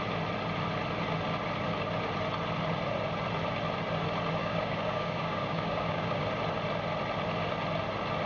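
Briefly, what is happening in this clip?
Swan twin-cylinder air compressor pump, belt-driven by a 3 hp electric motor, running steadily as it pumps up its 250-gallon propane-tank receiver.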